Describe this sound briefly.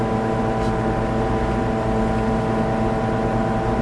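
Steady hum of running workshop machinery, made of several steady tones.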